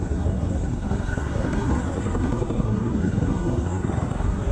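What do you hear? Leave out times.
CH-47F Chinook twin-turbine tandem-rotor helicopter in flight with a Humvee slung underneath, heard from inside the cabin: loud, steady rotor and engine noise with high transmission whines that fade and return.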